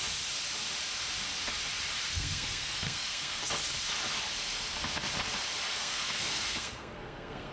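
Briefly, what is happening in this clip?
Oxy-fuel cutting torch blowing its cutting jet through the steel plate of a loader bucket.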